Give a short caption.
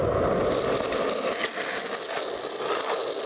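Skateboard wheels rolling over rough asphalt with a steady rumble, broken by a few sharp clacks of the board striking the ground.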